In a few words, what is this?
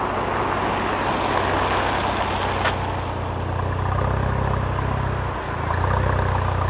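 car exhaust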